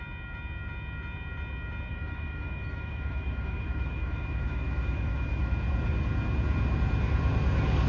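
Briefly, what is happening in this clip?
Approaching CSX diesel-hauled freight train: the low rumble of the locomotive and cars grows steadily louder as the train draws near.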